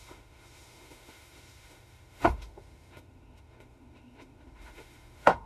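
Cutlery knocking on a metal plate while a pork chop is cut: two sharp knocks about three seconds apart, the second followed by a short metallic ring, with faint light clinks between.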